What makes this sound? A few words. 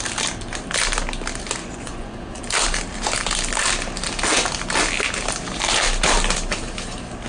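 wrapper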